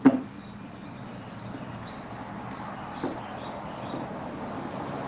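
One sharp click about half a second in as a screwdriver is set into the golf cart carburetor's brass main jet, then a faint steady hiss with scattered bird chirps in the background.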